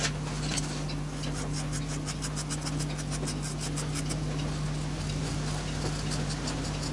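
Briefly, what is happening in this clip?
Light scratching and fine ticking as loose moulding sand is picked and brushed out of an opened green-sand mould, over a faint steady hum.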